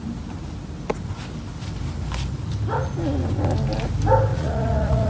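Sheepadoodle puppies, about four weeks old, whimpering. From about halfway there are short yips, a falling whine, and one drawn-out whine near the end, over a low rumble.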